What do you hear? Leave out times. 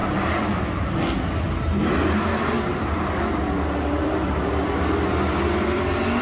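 Lifted off-road pickup truck's engine revving up and down over and over as it is driven hard around a dirt track, over a steady low drone.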